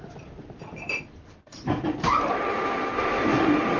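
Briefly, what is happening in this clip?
Metal parts and a lathe chuck being handled, with scattered clicks and clanks.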